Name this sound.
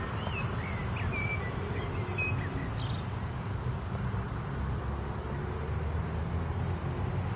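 road traffic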